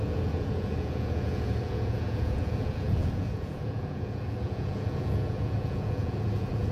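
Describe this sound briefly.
Mercedes-Benz Citaro bus running on the road, heard from inside the saloon: a steady diesel engine and ZF Ecomat automatic driveline rumble with road noise.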